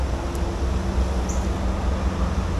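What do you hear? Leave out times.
A low, steady engine drone with a held pitch grows louder over the rush of flowing river water.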